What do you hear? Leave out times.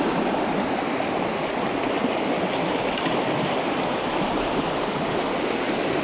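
A fast mountain river rushing over rocks and through white-water riffles.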